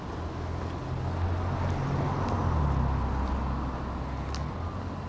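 A motor vehicle driving past, its low engine hum building to a peak about halfway through and then fading.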